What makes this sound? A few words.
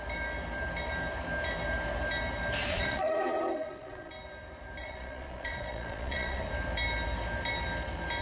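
train horn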